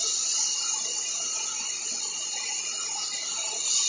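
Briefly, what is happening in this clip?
Vacuum cleaner running with a steady motor whine. The suction through its hose nozzle hisses and squeals.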